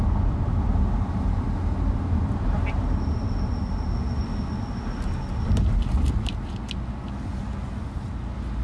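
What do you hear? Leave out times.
Steady low engine and road rumble inside the cabin of a moving car.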